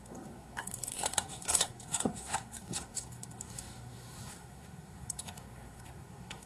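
Drinking glass clinking and knocking as it is handled and set down on a desk: a quick cluster of sharp clicks about a half to two and a half seconds in, then a few faint taps.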